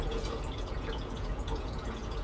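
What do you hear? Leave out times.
Steady water trickling and dripping with many small splashes and bubbles, over a faint steady hum: the water circulation of a reef aquarium.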